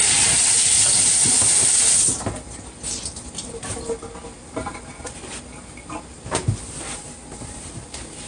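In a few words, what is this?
kitchen tap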